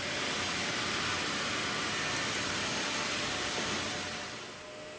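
Steady, loud rushing noise of workshop machinery, easing off about four and a half seconds in.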